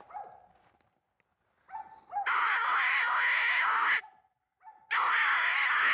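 Coon dog barking treed, with a couple of short barks at the start. Then come two long, loud rushing noises of a few seconds each, of unclear source, which are the loudest things heard.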